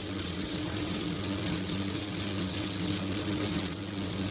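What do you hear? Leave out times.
Pegson tracked jaw crusher at work. Its CAT 3306 six-cylinder diesel engine drones steadily under a continuous hiss of crushed stone pouring off the discharge conveyor onto the stockpile.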